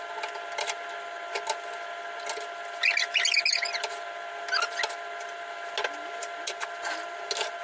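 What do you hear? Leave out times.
Kitchen prep sounds.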